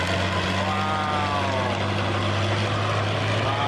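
Fiat 1000 DT tractor's six-cylinder diesel running steadily under load as it pulls a rotary tiller through the soil. A fainter higher tone rises and falls over it twice.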